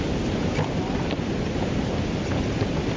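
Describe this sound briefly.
Steady rushing of water from the river's rapids and waterfalls, with a few faint clicks over it.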